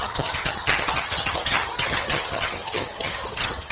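A small audience clapping, a dense run of quick claps that thins out near the end.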